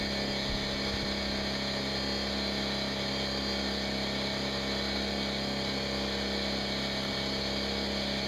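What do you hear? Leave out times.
Steady drone of a running motor at one constant pitch, with no tool cutting or striking.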